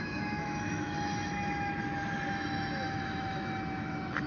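Electric ducted-fan jet whine from a Supreme Hobbies Airbus A330-600 radio-controlled model airliner in flight: several steady whining tones sliding slowly down in pitch over a rushing noise. A single sharp click about four seconds in.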